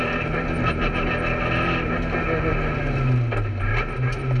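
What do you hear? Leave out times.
Peugeot 208 R2 rally car at full stage pace, heard from inside the cabin: its 1.6-litre four-cylinder engine revving hard and climbing up through the gears.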